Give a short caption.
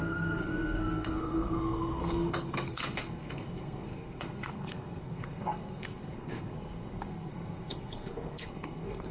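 A siren wailing, its pitch climbing in a few short rising sweeps.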